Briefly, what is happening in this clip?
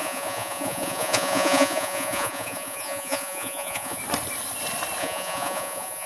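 A steady high-pitched insect drone.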